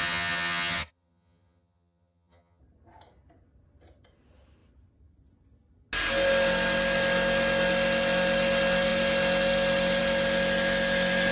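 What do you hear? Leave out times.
Milling machine running.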